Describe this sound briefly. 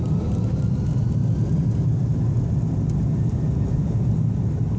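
Cabin noise inside an Airbus A330-223 taxiing on the ground: a steady low rumble from its Pratt & Whitney PW4000 engines and the rolling airframe.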